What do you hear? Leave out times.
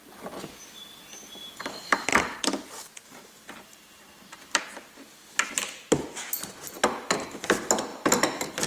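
Knocks, clicks and clatter of hands working at the transmission cooler fitting on an old radiator's plastic lower tank, taking it apart.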